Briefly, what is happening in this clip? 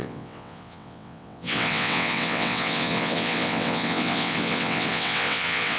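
Water poured from a pitcher into a copper baptismal font.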